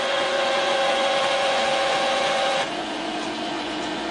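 Epson Expression Home XP-5100 inkjet printer running its internal mechanism with a steady whine during the first ink initialization after new cartridges are installed. About three seconds in the whine drops to a lower steady tone.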